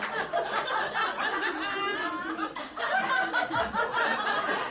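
Audience laughing at a punchline, many voices chuckling and laughing together.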